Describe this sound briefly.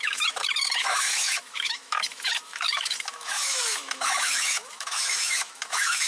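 Hand plane set to a coarse cut, stroked again and again along the edge of a mahogany plank and shaving wood off.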